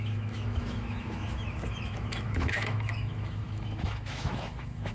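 Knocks and rubbing from a phone being handled close to its microphone, the loudest knock about two and a half seconds in, over a steady low hum. Faint peeping of young chicks dies away at the very start.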